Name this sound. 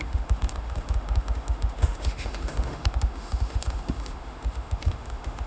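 tapping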